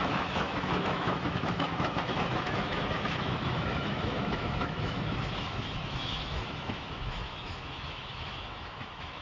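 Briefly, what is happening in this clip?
Hunslet 0-6-0 tank steam locomotive No. 3781 passing with its coaches.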